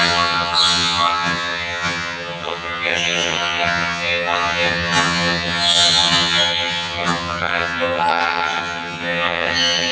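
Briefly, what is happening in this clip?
Basketballs bouncing on a hardwood court in a large gym, with the voices and calls of many players around them.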